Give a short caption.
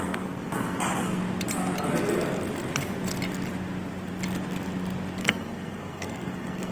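Table tennis ball clicking off bats and the table in an irregular series of sharp ticks during a rally.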